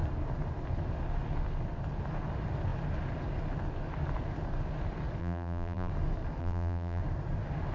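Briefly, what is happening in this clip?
Wind buffeting the microphone of a camera on a moving bicycle: a steady low rumble with a hiss above it.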